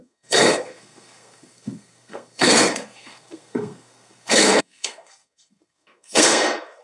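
A mound of minced meat for lula kebab being lifted and slapped down hard into a plastic bowl, four heavy slaps about two seconds apart with soft handling noises between. It is being beaten firmly to make the mince hold together.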